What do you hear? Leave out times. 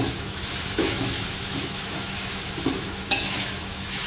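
Metal spatula scraping and stirring shrimp, chicken and egg around a sizzling aluminium wok.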